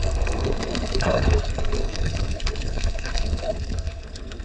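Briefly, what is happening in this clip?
Water sloshing and rushing around a camera held underwater while snorkeling, a steady low wash with a few scattered knocks.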